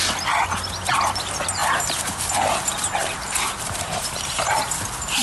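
Two Rhodesian Ridgebacks play-fighting: a string of short, irregular scuffling sounds from the dogs, one or two a second, with a sharper one near the end.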